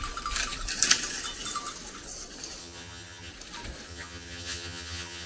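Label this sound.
rustling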